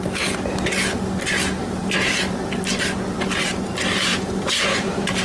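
Spatula scraping sticky pecan pie filling from the inside of a plastic mixing bowl into the pie crust: a series of soft, quick scrapes, two or three a second, over a faint steady hum.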